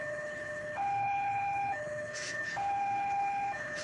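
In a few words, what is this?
crossing alarm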